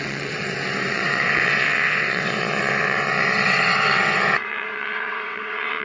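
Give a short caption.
Unmanned ultralight aircraft's engine and propeller running at full power on its takeoff run, growing louder as it comes on.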